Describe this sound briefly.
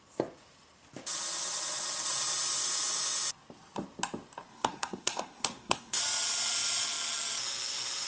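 Woodworking on pine pallet wood: three stretches of steady scraping with sudden starts and stops, the last with a fast, even stroke rhythm, separated by scattered clicks and knocks of wooden parts and tools being handled.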